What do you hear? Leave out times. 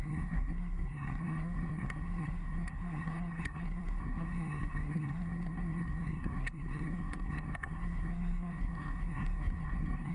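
Steady, loud wind buffeting and road rumble on a bicycle-mounted camera's microphone while riding.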